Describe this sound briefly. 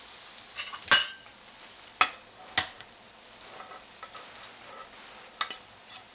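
A spoon scrapes cooked tuna and egg out of a non-stick frying pan onto a ceramic plate, with many sharp clicks and knocks of the utensil against the pan and the plate.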